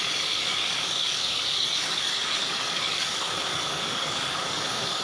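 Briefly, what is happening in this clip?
CNC plasma cutter's torch hissing steadily as it cuts through steel plate, a high, even hiss with no breaks.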